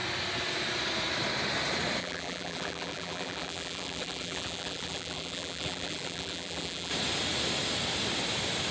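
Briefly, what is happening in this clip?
Sawmill carriage band saw running as the log carriage moves a long debarked log.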